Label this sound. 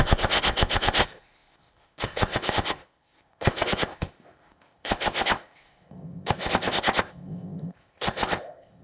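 toy gun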